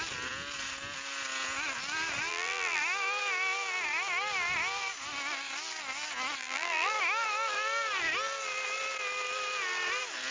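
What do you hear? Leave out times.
Lawn mower engine running steadily while cutting tall, overgrown grass, its pitch repeatedly dipping and picking back up as the load changes.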